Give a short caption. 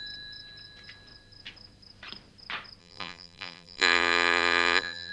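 Rotary-dial desk telephone's bell ringing.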